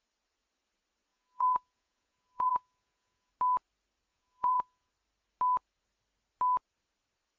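Countdown leader beeps: six short, identical beeps of one steady pitch, one each second, keeping time with the numbers counting down.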